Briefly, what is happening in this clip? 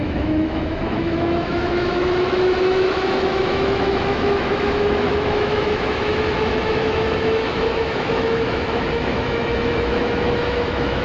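Vintage Moscow metro car running in a tunnel, heard from inside the passenger car.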